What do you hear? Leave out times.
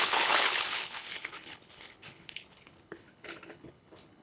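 Aluminum foil being handled by hand, pulled off its roll and crumpled into balls: sharp crinkling and crackling.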